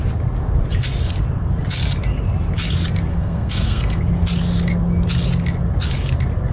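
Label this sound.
spray paint can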